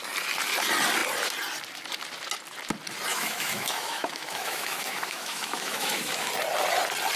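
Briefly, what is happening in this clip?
Large metal pot of pomegranate juice boiling over a wood fire as it is reduced to pomegranate paste, stirred with a long wooden paddle: a steady bubbling hiss with scattered sharp pops and clicks.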